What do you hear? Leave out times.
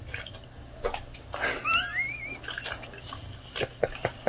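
Two boxer dogs nosing about on a rug.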